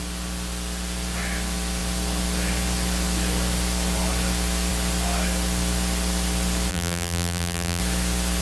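Steady electrical mains hum with a hiss over it, picked up by the recording's audio chain.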